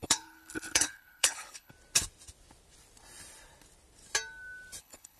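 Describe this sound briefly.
A steel spade digging and levering against a buried metal safe.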